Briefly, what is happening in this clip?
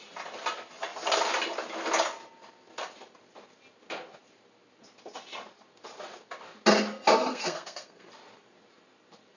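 Kitchen clatter of dishes being moved as a mixing bowl is fetched: scattered knocks and rattles.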